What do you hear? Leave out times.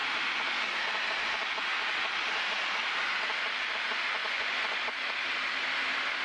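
Cabin noise of a single-engine light aircraft on final approach: the steady drone of engine and propeller mixed with the rush of airflow, heard from inside the cockpit.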